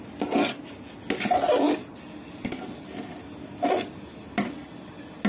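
Metal ladle scraping and knocking against the sides of a large aluminium pot while stirring thick chana dal halwa as it roasts. It comes as a handful of separate strokes, the loudest about a second in.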